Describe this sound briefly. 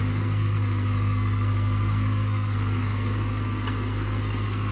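Backhoe loader's diesel engine running.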